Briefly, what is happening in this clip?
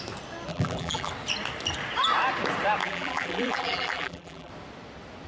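Table tennis rallies: the ball clicks off bats and table in quick runs of hits, several runs in all.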